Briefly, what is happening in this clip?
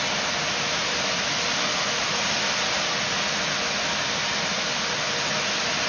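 Foamy wastewater gushing from an outfall into a river, a steady rush of falling water.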